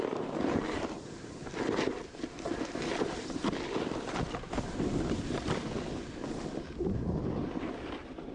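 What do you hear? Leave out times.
Snowboard (Never Summer 157 Proto Ultra) sliding and scraping down snow in uneven surges, with wind buffeting the microphone.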